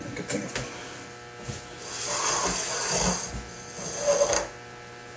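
Steel divider point scratching an arc into galvanized sheet metal during layout. There are a few light clicks at first, then a long scratchy stroke starting about one and a half seconds in and a shorter one near the end, over a faint steady electrical hum.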